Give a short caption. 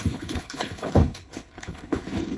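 Vinyl record albums being handled at a desk: soft rustling and sliding of cardboard sleeves.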